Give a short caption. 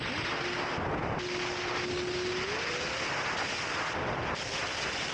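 E-flite Habu STS 70mm electric ducted fan in flight, heard from an onboard camera: a loud rush of wind over the microphone with the fan's whine on top.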